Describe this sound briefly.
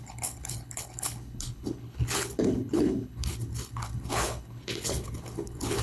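Thick, air-filled slime being squeezed, poked and stretched by hand.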